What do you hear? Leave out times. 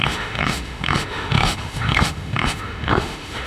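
Different animal and bird calls cut one after another.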